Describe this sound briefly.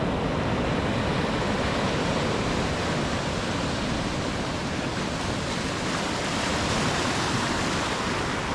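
Ocean surf breaking and washing up the beach, a steady rushing wash.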